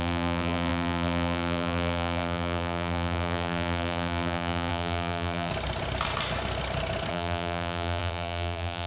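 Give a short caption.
1951 Farmall H's four-cylinder engine running steadily under load while the tractor drags a weight sled stacked with concrete blocks.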